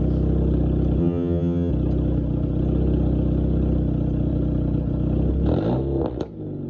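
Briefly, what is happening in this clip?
Volkswagen Golf Mk5 GTI's 2.0 TFSI turbocharged four-cylinder, converted to a big turbo, heard at the twin tailpipes: idling steadily.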